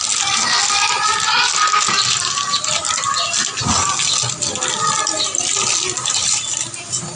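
Hands squeezing and crumbling soft boiled cassava in water in a plastic dipper: quiet squelching and dripping of liquid, with a brief click about three and a half seconds in.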